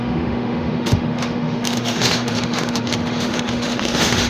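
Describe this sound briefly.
Plastic mailer bag crinkling and crackling as it is slit with a knife and pulled open by hand.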